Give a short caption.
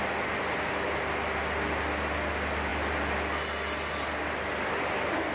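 Finger-joint line machinery running with a steady low electric-motor hum and mechanical noise.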